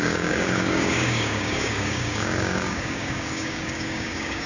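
A motorcycle engine passing by, its note bending in pitch as it goes, loudest about half a second in and then fading away.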